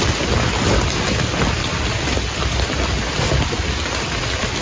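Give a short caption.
Steady rain falling on a forest, an even hiss.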